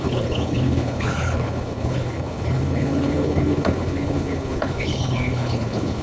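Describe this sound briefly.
Natural lakeshore ambience: small birds chirping.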